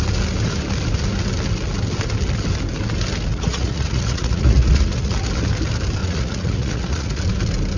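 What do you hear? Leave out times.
Car cabin noise while driving on a wet road: a steady low rumble of engine and tyres with a hiss of water spray from the tyres.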